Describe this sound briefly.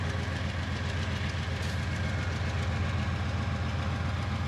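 Diesel railway locomotive engine running steadily, a low even engine note that holds the same pitch and level throughout.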